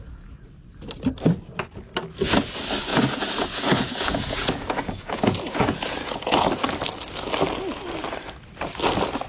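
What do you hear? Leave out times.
Handling noise on a plastic floating dock.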